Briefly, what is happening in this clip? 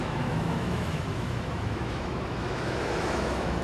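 Steady low rumble of road traffic.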